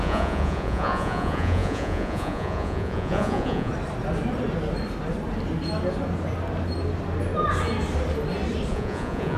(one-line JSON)
{"title": "Berlin, Kotti, Bodegga di Gelato - Bodegga di Gelato, friday night coffee break", "date": "2009-05-29 21:50:00", "description": "29.05.2009 short coffee break in front of the bodegga, noise of a balcony party on the 1st floor in background.", "latitude": "52.50", "longitude": "13.42", "altitude": "40", "timezone": "Europe/Berlin"}